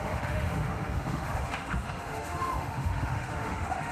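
Flash-flood torrent of muddy river water carrying logs and debris: a loud, steady rushing with a deep rumble underneath.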